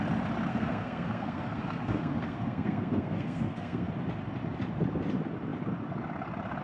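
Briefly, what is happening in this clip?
Class 37 diesel-hauled test train moving away: the English Electric V12 diesel engine and the wheels on the rails fade steadily as it recedes.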